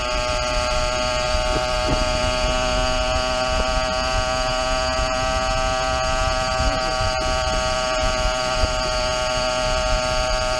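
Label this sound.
bicycle engine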